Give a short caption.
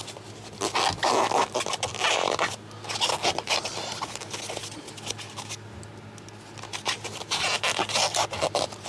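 Closed-cell foam pipe insulation being worked by hand against the foil-taped line and the unit's sheet metal: irregular scraping and rubbing, in several short clusters, over a steady low hum.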